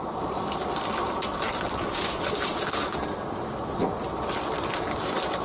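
Sausages being laid on a hot charcoal grill: faint sizzling with scattered sharp crackles and ticks, and some crinkling of the plastic sausage packaging.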